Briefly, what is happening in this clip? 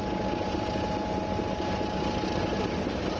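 A train running on the track with steady, loud running noise.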